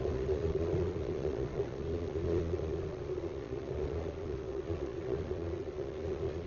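Steady mechanical hum with a low rumble underneath, holding one constant pitch without change.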